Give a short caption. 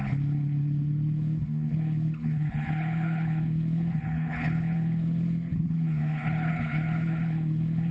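Subaru Impreza 2.5RS's flat-four engine driven hard through an autocross course, its pitch rising and falling steadily as the driver accelerates and lifts between cones.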